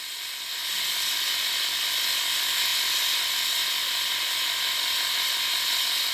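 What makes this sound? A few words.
angle grinder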